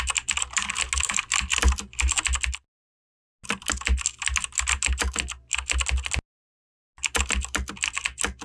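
Rapid computer keyboard typing in three bursts of about three seconds each, with short silent pauses between them.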